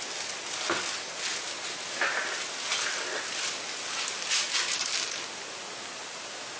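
Handling noise from plastic: light rustles and clicks, with a sharp knock about half a second in and a quick cluster of clicks a little before the sound stops, over a steady hiss.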